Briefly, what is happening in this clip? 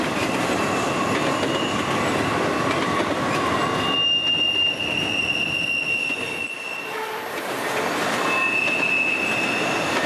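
Double-stack container cars of a long freight train rolling past, a steady rumble and clatter of wheels on rail. High wheel squeals come and go several times as the wheels grind through the curve.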